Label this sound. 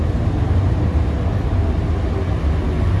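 train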